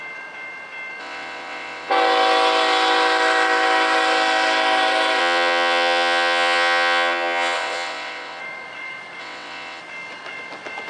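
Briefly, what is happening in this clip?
Freight train locomotives running slowly past, with steady high tones over a low rumble.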